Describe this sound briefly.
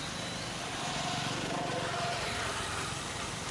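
A vehicle passing by.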